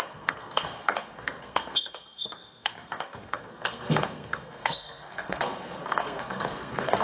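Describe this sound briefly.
Table tennis balls clicking off bats and tables, many hits in quick, irregular succession from several players rallying at once, with a few short high squeaks in between.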